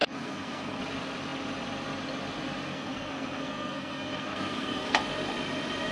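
Steady mechanical hum with a few light clicks and taps near the end.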